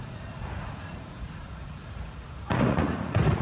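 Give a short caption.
Aerial firework shells bursting.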